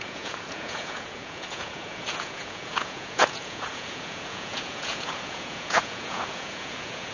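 Footsteps on a dirt and leaf-litter trail: a few scattered soft crunches and sharp clicks, the sharpest about three and five and a half seconds in, over a steady hiss.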